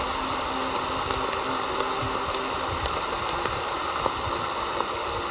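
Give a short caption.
Steady rush of a small rocky woodland stream with rain falling, scattered raindrop ticks over it.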